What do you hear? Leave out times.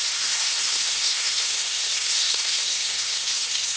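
Mullet fish shallow-frying in oil in a wok: a steady sizzling hiss, with a few sharp clicks of a steel slotted spoon against the pan as the fish are moved.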